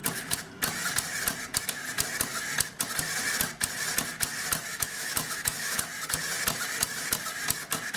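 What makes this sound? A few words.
LEGO machine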